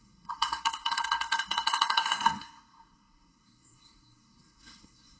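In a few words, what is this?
bells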